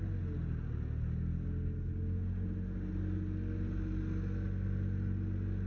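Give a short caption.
Kobelco SK042 mini excavator's diesel engine running steadily as the boom, bucket and swing are worked. Its note sags and recovers several times as the hydraulics take load, with a few brief clicks.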